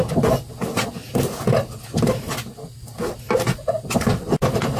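Wooden spoon stirring thick rice-flour paste in a metal pot, scraping and knocking against the pot's sides and bottom in irregular strokes.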